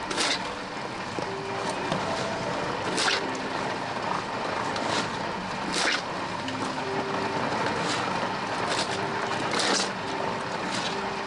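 A steel shovel scraping and scooping through a heap of wet concrete, with about eight sharp gritty strokes a second or two apart over a steady grinding noise.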